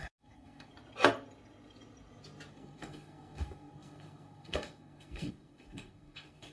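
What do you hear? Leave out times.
Scattered light clicks and knocks from a plate of wet cat food being handled and carried, over a faint steady hum.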